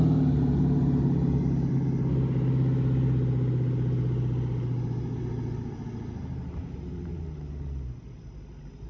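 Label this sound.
car engine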